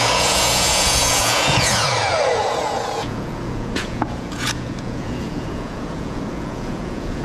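Electric miter saw running and cutting through a wooden board, then its motor winding down with a falling whine about one and a half to two and a half seconds in. Two sharp knocks follow as the cut wood blocks are set down on the concrete floor.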